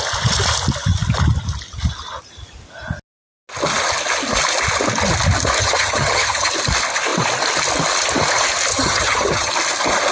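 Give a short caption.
Water splashing and sloshing from a swimmer's arm strokes and kicks in a farm pond, coming in irregular strokes.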